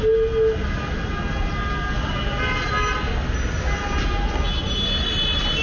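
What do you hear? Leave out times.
Street traffic rumbling, with vehicle horns tooting.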